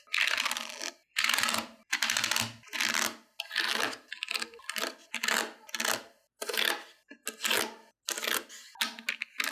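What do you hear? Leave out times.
Small neodymium magnetic balls clicking and rattling against each other in quick repeated bursts, as layers of them are pried apart with a plastic card and snapped back together.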